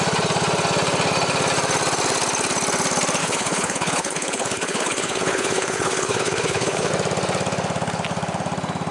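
A small gasoline engine running steadily with a fast, even firing beat.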